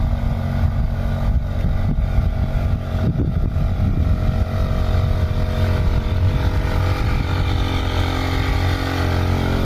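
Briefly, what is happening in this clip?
Petrol-engine backpack power sprayer running steadily while spraying.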